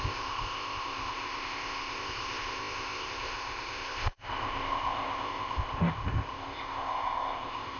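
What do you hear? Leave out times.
Rushing water of a cave stream: a steady, unbroken roar of flowing water.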